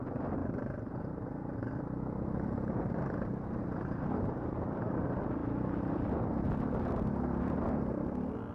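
Off-road motorcycle engine pulling up a loose, rocky track, heard from on the bike, with a few knocks from stones and suspension about six and a half to seven and a half seconds in. The engine eases off near the end.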